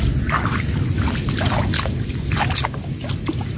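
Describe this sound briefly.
Water sloshing and splashing as a net fish trap is handled and lifted in waist-deep water, with scattered small splashes and drips.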